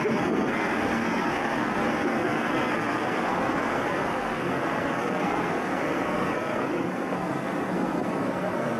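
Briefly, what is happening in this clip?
Steady rush of wind on the microphone and water moving past a tour boat under way.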